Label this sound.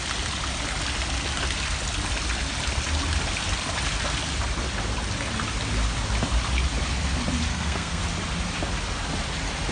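water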